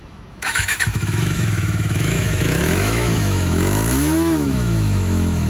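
Bajaj Dominar 400's single-cylinder engine started, catching about a second in after a brief crank, then idling with one rev that rises and falls around the middle before settling back to idle. Heard close to the exhaust outlets.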